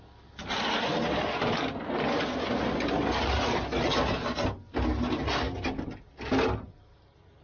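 Rubbing and scraping of gear being handled in the bed of a service truck, in several stretches, stopping abruptly about six and a half seconds in.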